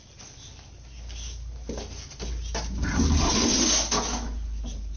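Footsteps and camera handling noise of someone walking through an empty house towards a door. A louder burst of noise comes about three seconds in and lasts about a second.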